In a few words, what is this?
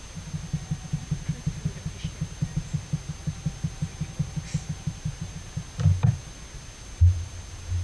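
dye brush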